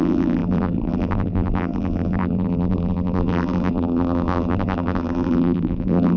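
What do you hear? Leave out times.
Motocross dirt bike engine revving as the bike rides, its pitch rising and falling with the throttle and dropping sharply several times.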